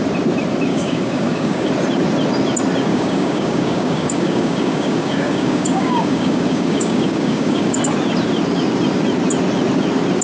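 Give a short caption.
Outdoor river ambience: a steady rush of moving water.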